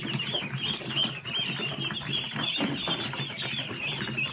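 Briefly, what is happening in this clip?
A large flock of Khaki Campbell ducklings peeping all at once: a dense, unbroken chorus of many short, high-pitched peeps overlapping.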